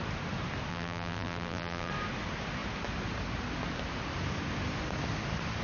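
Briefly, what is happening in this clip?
Steady heavy rain mixed with the hiss of traffic on wet roads, with a few sharp ticks of close drops.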